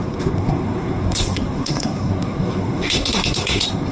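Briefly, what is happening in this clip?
Desoldering with a spring-loaded solder sucker and soldering iron.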